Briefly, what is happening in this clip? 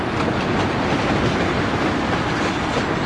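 Empty coal hopper cars of a freight train rolling past, a steady rumble of steel wheels on the rails.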